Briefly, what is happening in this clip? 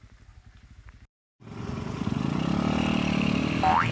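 Pit bike engines running and revving as the bikes climb through mud.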